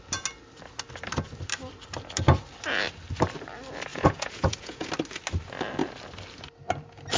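Small metal clicks and knocks as nuts are fitted by hand onto the studs of a fuel tank access cover, then, near the end, a cordless electric ratchet starts running on a nut.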